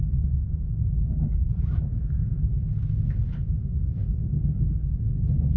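Steady low rumble of a Swiss passenger train running along the line, heard from inside the carriage, with a few faint rattles.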